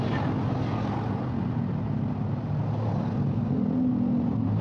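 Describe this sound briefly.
Road traffic going by: small motorcycles and cars passing.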